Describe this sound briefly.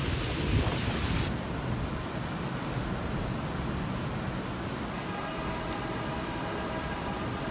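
Heavy rain pouring down on a street in a loud, steady hiss, with low rumbles of thunder.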